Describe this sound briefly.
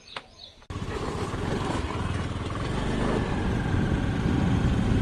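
Motor vehicle running.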